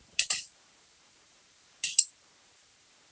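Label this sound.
computer mouse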